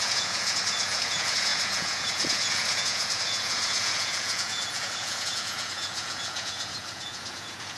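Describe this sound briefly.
Combine harvester running close by with tractors.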